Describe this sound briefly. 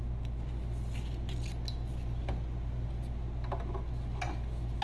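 Light clicks and rattles of a trailer wiring harness and plastic trim being handled.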